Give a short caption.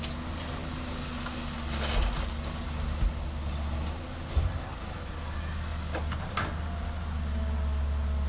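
Caterpillar 320 GC hydraulic excavator working, its diesel engine running steadily with its tone shifting slightly as it digs and loads a dump truck. A few scattered knocks and a couple of short hisses are heard.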